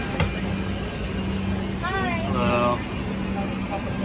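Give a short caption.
Steady machinery drone of airport ground equipment and a parked jetliner, heard from inside a jet bridge.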